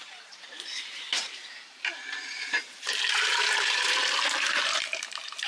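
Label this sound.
cooking pot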